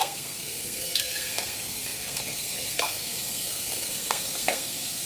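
Chopped onion sizzling in hot oil in a metal pot, stirred with a long metal spoon that scrapes and knocks against the pot about once a second. The onion is being fried until it turns reddish-brown.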